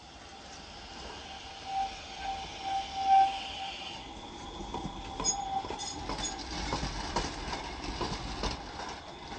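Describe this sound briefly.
A tram passing close by.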